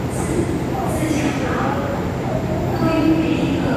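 Electric commuter train standing at a platform with a steady low hum, while another train approaches the station. People's voices are heard over it.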